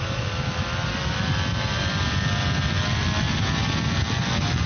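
Homemade table fan's brushless (BLDC) motor and blades speeding up: a whine of several tones creeping slowly upward in pitch and growing louder, over a rushing, rumbling blast of air.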